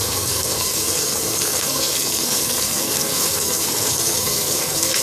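Chicken, onion and tomato sizzling and simmering in a metal pot, a steady even hiss.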